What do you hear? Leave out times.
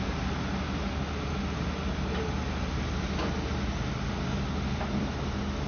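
Diesel engine of a Shantui SD16L crawler bulldozer running steadily under load, with a few sharp metallic clanks and a faint whine that comes and goes.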